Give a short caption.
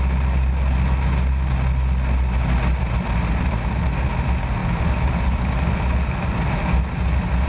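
Light aircraft's piston engine droning steadily in cruise flight, with air rushing past the outside-mounted camera.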